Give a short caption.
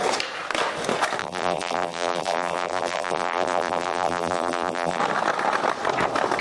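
Skateboard wheels rolling over concrete paving slabs: a steady rough rolling noise, broken throughout by many sharp clicks and clacks.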